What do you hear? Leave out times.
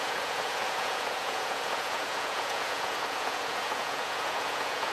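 Shantui DH17 B2 XL crawler bulldozer pushing rocky soil: its diesel engine running steadily under load, with the clatter of its steel tracks.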